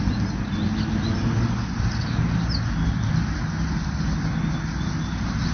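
Outdoor ambience of a sheep flock grazing in dry grass: a steady low rumble, with one faint high chirp about two and a half seconds in.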